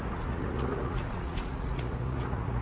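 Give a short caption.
A steady low motor hum.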